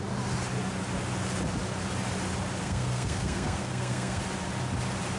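Engine of a lake shuttle boat running steadily at cruising speed, a low steady hum under the rush of water churning and spraying in the wake, with wind buffeting the microphone.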